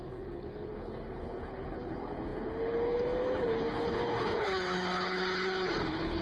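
Racing motorcycle engine running at high revs on the track. Its note climbs slowly, grows louder about two and a half seconds in, then falls in a few steps around four and a half seconds in.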